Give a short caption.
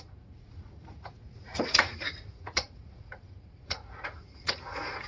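Light, scattered clicks and taps of plastic and metal parts being handled as fuel injectors on their rail are seated into the intake manifold holes.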